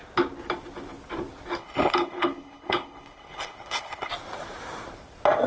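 Handling clatter of a steel spanner on a metal shaper's feed spindle and a plastic kitchen scale being picked up and positioned: a string of separate clicks and knocks, a few with a short metallic ring, the loudest a sharp knock near the end.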